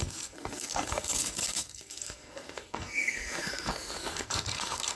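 A cardboard trading-card box being pried open and its foil-wrapped pack handled: scratchy rustling and crinkling of cardboard and foil, with sharp clicks and a short falling squeak about three seconds in.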